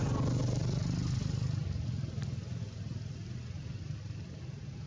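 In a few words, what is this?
vehicle engine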